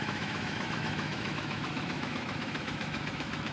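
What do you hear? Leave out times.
Kubota RT120 walking tractor's single-cylinder diesel engine running under load while it hauls a loaded trailer bogged in mud.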